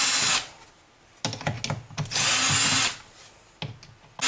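Cordless drill-driver running in three short bursts, at the start, about halfway through and near the end, backing screws out of a flat-panel monitor's stand, with small clicks of the bit and screws between bursts.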